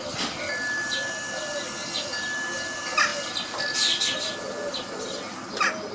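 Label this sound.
birds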